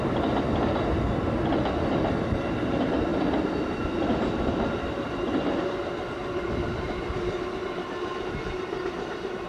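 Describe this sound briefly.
Passenger train passing at speed on the Northeast Corridor, its wheels clattering over the rails in a loud, steady rush with a faint whine.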